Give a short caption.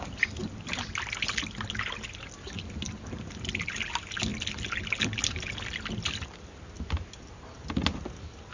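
Grapes being washed by hand in a plastic basin of water.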